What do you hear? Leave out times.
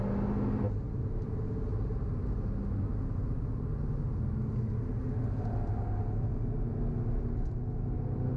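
VW Golf GTI Clubsport S's turbocharged 2.0-litre four-cylinder engine pulling hard through the gears on track.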